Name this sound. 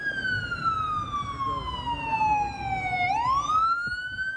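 fire engine siren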